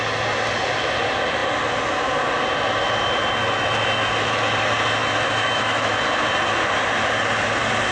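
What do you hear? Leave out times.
A Boeing 777-300's twin jet engines running at taxi power as the airliner rolls past.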